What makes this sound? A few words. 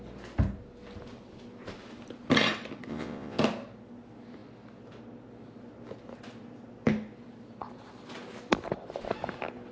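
kitchen appliance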